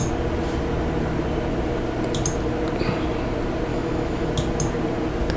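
A few faint, sharp computer mouse clicks: a quick pair just after the start, a single click midway and another quick pair near the end, over a steady low room hum.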